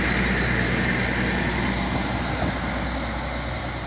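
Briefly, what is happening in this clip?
Shigaraki Kohgen Railway SKR312 diesel railcar pulling away from the station.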